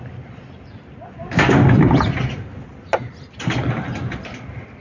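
Two bursts of rustling noise, the first a little over a second long and louder, with a single sharp click between them.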